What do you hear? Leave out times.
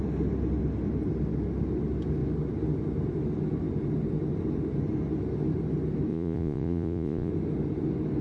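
Turboprop airliner's engines and propellers droning steadily, heard inside the cabin, as the plane rolls along the runway on its main wheels.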